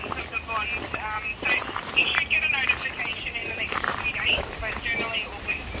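Small birds chirping and chattering in a run of short, high calls.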